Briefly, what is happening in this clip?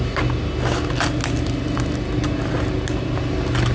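Ripe banana being peeled by hand, the peel tearing away in a series of small, irregular crackles and snaps.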